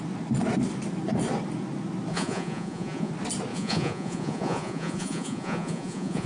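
A dog chasing a laser dot across carpet: irregular soft thumps and scuffs of its paws as it pounces and scrabbles, about nine over a few seconds.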